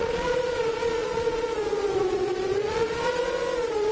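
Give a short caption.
Brushless motors and 5-inch propellers of an FPV freestyle quadcopter (DYS SHU 2306 2500KV motors), heard from its onboard camera: a loud, steady whine whose pitch follows the throttle.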